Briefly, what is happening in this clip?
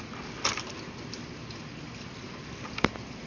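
A few scattered light clicks and ticks from a lipless crankbait being handled with wet fingers.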